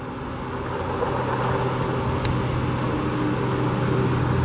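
A car engine running at low revs with a steady hum, growing gradually louder.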